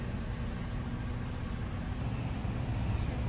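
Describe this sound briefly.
Tour jeep's engine running steadily, heard from inside the vehicle, with a steady hiss over it.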